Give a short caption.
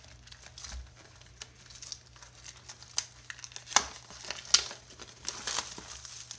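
Clear plastic shrink-wrap being torn and peeled off a cardboard booster box.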